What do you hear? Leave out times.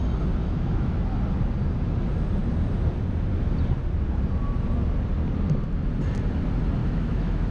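Steady city street traffic with a heavy low rumble as cars, a van and a box truck drive past.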